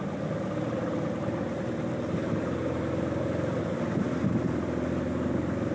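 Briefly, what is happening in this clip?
Boat engine running steadily at cruising speed.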